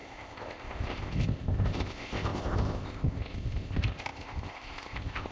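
Mountain bike descending fast on a leaf-covered dirt trail: heavy wind noise on the microphone over rolling tyre noise, with a few sharp rattling knocks from the bike over bumps near the end.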